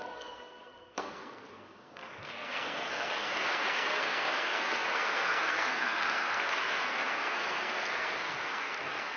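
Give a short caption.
Tennis rally in an indoor hall: about a dozen sharp racket strikes and ball bounces, each ringing briefly in the hall.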